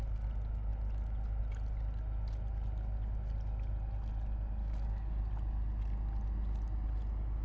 Berlin, Plänterwald, Spree - Saturday afternoon ambience
place revisited on a Saturday afternoon in winter. Coal frighters at work, a woodpecker in the tree, gentle waves of the river Spree.
(SD702, MKH8020)
Berlin, Germany